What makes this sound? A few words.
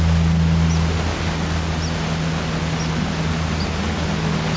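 bird chicks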